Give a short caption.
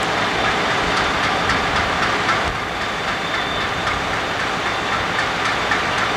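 Diesel locomotives rolling slowly through a curve in a rail yard.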